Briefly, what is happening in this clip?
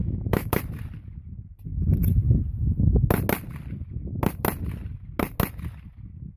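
Short-barreled .308 AR-10-style rifle (Battle Rifle Company BR308, 12.5-inch barrel with muzzle brake) firing double taps.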